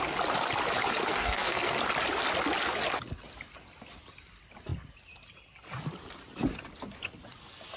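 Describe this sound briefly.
River water rushing and splashing past a bamboo raft running through a riffle.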